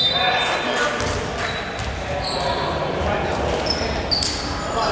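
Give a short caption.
Basketball game in a large gym: the ball bouncing on the hardwood court and players' voices calling out, echoing in the hall.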